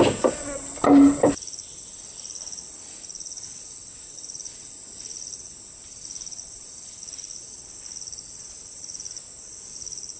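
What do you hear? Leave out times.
Steady high-pitched insect chorus, with a scatter of sharp irregular knocks and clatters over the first two-thirds.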